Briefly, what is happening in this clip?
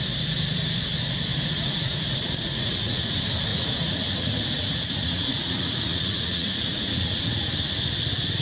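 Steady outdoor background noise, a continuous high hiss over a low rumble, with no distinct events.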